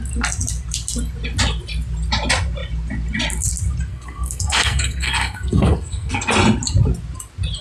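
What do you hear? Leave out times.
Close-miked chewing of crispy fried chicken skin.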